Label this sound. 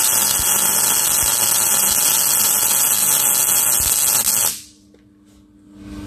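MIG welder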